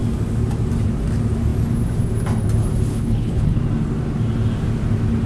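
Steady low rumble of road traffic, with a few light clicks.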